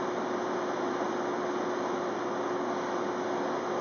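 Steady rushing hiss with a faint steady hum beneath it, unchanging throughout: the air-handling noise of an indoor shooting range.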